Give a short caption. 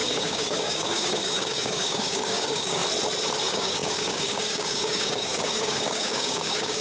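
Model train's small electric motor running with a steady whine while its wheels rattle along the track, heard close up from on board.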